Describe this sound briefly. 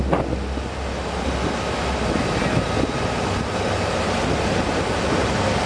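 Wind buffeting an exposed microphone on a moving vehicle, over its engine and tyre noise, the rush rising and falling several times.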